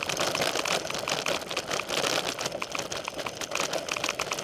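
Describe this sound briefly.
Specialized Stumpjumper mountain bike riding down a dirt trail: its knobby tyres rolling over dirt and gravel and the bike rattling over the bumps, heard close up from a camera mounted on the bike.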